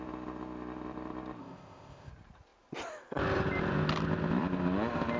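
Ski-Doo 600 snowmobile engine running steadily, then dropping in pitch and fading about one and a half seconds in. After a sharp click near the middle, it comes back louder, revved up and down again and again as the sled is held up on its track in a wheelie.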